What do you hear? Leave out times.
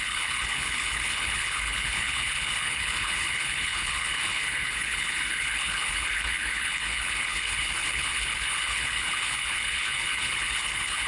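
Steady wind rush on the microphone of a camera mounted on a moving motorcycle, over the motorcycle's engine and road noise.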